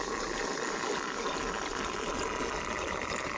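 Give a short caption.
Thin stream of water trickling and splashing steadily down a rock crevice, heard up close.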